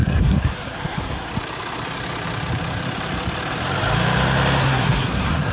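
Jeep Wrangler Rubicon's engine running at crawling speed as the vehicle climbs a dirt mound. It grows louder and steadier about four seconds in as it takes the load of the climb, after a brief low rumble near the start.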